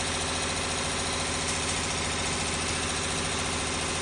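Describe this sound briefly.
Six-spindle CNC needle winding machine running, winding stator coils: a steady mechanical hum made of several steady tones.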